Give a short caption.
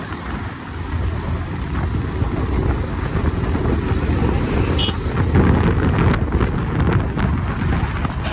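Wind buffeting the microphone over the running engine and tyre noise of a Bajaj Pulsar 220 motorcycle at highway speed. The noise is steady and gusty.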